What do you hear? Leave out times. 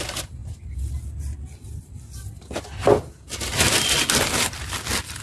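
Hands pressing and working loose potting soil around spider plant bulbs in a planter: irregular rustling and scraping of soil and leaves, coming in bursts with short pauses, and one sharp knock late on.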